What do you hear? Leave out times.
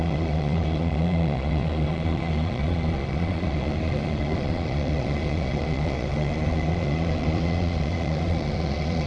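Jet engines of a Brazilian Air Force airliner running as it moves along the runway: a steady rumble and whine.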